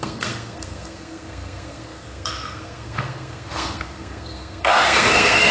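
A few knocks and scrapes as a spatula and mixer beaters touch a steel mixing bowl. About four and a half seconds in, an electric hand mixer switches on and runs at speed with a loud high whine, its pitch rising briefly and then holding, as the beaters churn a thick butter mixture.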